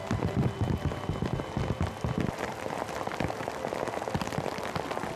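Heavy rain falling, with many sharp, irregular drop strikes close by over a dense hiss. A low steady rumble joins near the end.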